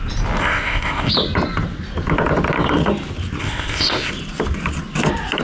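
Light plastic and metal clicks and taps as fingers work the lock cylinder loose from a Smart 453's outer door handle, in irregular clusters. A bird chirps a few times in the background.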